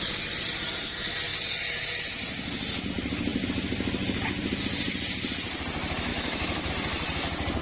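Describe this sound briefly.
Engine-driven homemade circular saw bench running steadily while its large blade rips mahogany slabs lengthwise. The high cutting noise swells and fades as each board is pushed through the blade.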